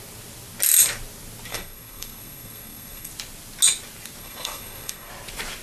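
Hand tool clicking and scraping on the metal bolts of a V-brake caliper as new brake pads are tightened into place. There is a brief loud scrape about a second in and a sharp click near four seconds, with fainter ticks between.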